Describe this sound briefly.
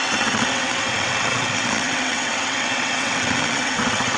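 Electric hand mixer running steadily on its lowest speed, its beaters churning cake batter to break up lumps of flour.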